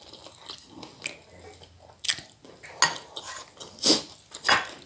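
Close-up chewing and mouth noises of a person eating spicy seafood noodles, broken by a few short, sharp clicks and smacks; the loudest comes about four and a half seconds in.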